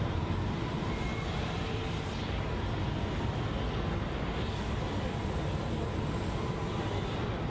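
Backhoe loader's diesel engine running steadily under hydraulic load as the rear backhoe arm swings and works a bucket over a sand pile.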